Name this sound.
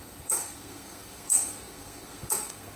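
relay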